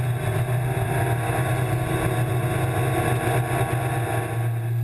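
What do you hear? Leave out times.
A BMW E36 325's M50 inline-six engine running hard, heard from inside the stripped race car's cabin, with the revs climbing through the gears.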